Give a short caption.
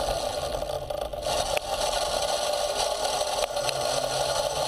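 Motor of a small off-road ride-on running under way, its pitch rising and falling as it speeds up and slows, over a steady rattling and scraping as the ride crosses rough dirt and grass.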